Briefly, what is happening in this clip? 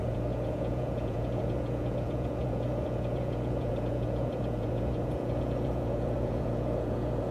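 Steady low mechanical hum of an aquarium pump, running without change.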